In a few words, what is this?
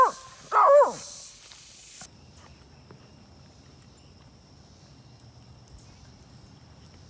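dog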